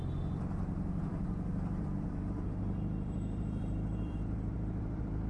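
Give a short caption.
Suzuki Hayabusa's inline-four engine running steadily while riding on the road, a loud low drone with wind rush.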